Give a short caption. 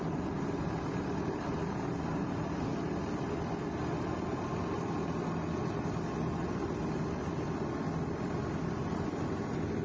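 Tractor-driven wheat thresher running steadily, the tractor engine working under load and the threshing drum and fan churning as sheaves of wheat are fed in.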